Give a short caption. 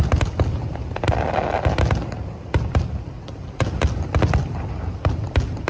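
Aerial fireworks display.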